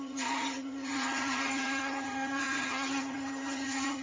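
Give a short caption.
Jointer (surface planer) switched on, its motor and cutterhead running with a steady hum.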